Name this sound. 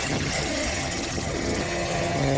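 model engine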